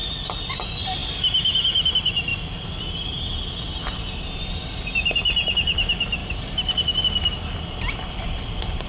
United States Minor Outlying Islands - Laysan albatross dancing ...
Sand Island ... Midway Atoll ... laysan albatross dancing ... calls from white terns ...Sony ECM 959 one point stereo mic to Sony Minidisk ... warm sunny breezy morning ... background noise ...